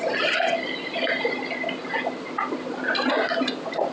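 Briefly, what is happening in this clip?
Burnt baked cornstarch brick being crumbled and eaten: soft, scattered crunches and clicks.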